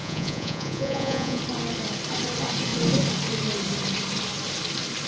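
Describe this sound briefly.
Besan-coated potato fingers sizzling in hot oil in a kadhai as more pieces are dropped in and stirred with a spatula: a steady crackling hiss.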